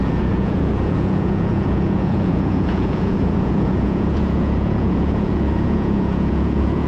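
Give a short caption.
Onboard sound of a racing go-kart's engine running steadily at speed over a continuous rush of noise. Its pitch rises and falls gently through the corners.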